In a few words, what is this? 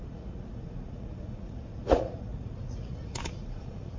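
metal clang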